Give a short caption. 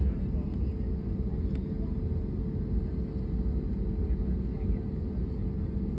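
Jet airliner cabin noise during taxiing after landing: the engine running at low power heard from a seat over the wing, a steady low rumble.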